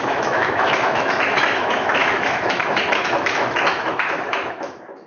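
Audience applauding: a dense patter of many hands clapping that dies away about four and a half seconds in.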